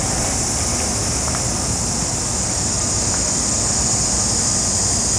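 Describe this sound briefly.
A steady high-pitched chorus of insects.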